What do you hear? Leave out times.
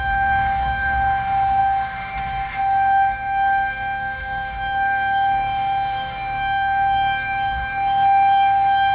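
Federal Signal 2001-130 rotating electromechanical civil defense siren sounding a steady single-tone alert for a tornado warning.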